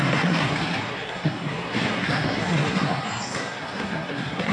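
A group of kids running in sneakers across a hardwood gym floor: many quick overlapping footfalls, with a few short high squeaks of shoe soles.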